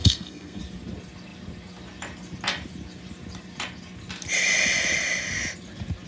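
Small plastic toy figures clicking and tapping against a wooden tabletop as they are handled, a few separate light clicks. About two thirds of the way through comes a louder, rasping hiss lasting just over a second.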